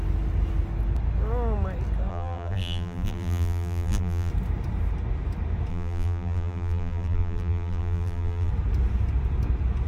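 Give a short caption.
Car cabin noise while driving on a highway.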